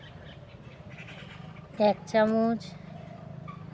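A goat bleating once about two seconds in: a short note, then a longer, steady-pitched bleat.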